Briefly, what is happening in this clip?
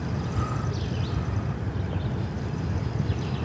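A cast with a spinning rod and reel.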